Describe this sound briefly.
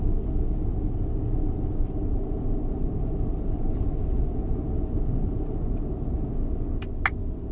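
A Suzuki Every Wagon kei van driving, a steady low rumble of engine and tyre noise.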